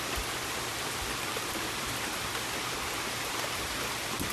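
Steady rain falling on a wet wooden deck, an even hiss, with one sharp knock near the end.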